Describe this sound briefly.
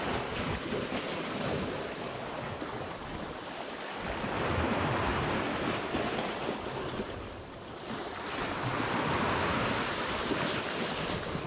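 Sea surf washing against the rocky shore, swelling louder and easing off several times, with wind on the microphone.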